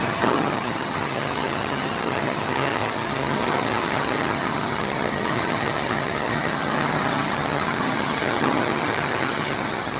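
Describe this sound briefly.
Steady, dense din of a street temple procession.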